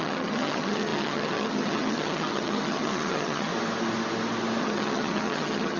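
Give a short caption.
An R160 subway train arriving at an underground station.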